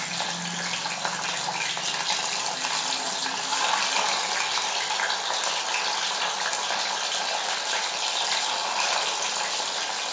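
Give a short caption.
Fish pieces frying in hot oil in a pan.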